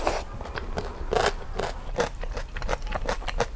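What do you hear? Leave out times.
Close-miked eating of snail curry with rice: chewing and mouth smacks with many sharp, irregular clicks and crunches.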